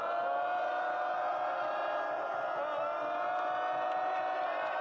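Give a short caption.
Football supporters singing a chant together in a large crowd, in long held notes.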